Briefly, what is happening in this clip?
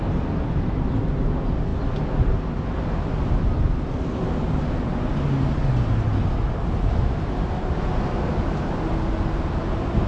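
Steady city traffic and road noise heard from a moving bicycle.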